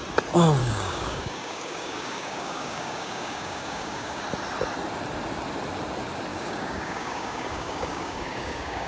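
Mountain stream running over rocks: a steady rush of flowing water. About half a second in, a short sound falls in pitch and is the loudest thing, and a few light clicks sound near the start.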